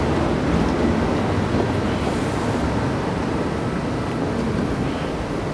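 A steady rushing noise with an uneven low rumble: wind buffeting the camera microphone as the camera is carried along.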